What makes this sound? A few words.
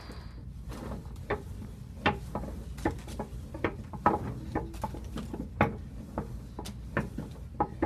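washboard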